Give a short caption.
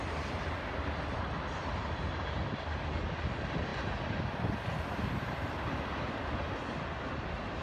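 Freight train of autorack cars rolling past, a steady rumble of wheels on rail.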